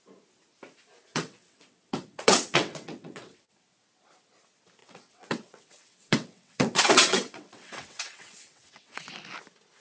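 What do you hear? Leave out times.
A soccer ball being tapped, kicked and bounced on a hard floor, with feet stepping and scuffing, in irregular spells of knocks and thumps.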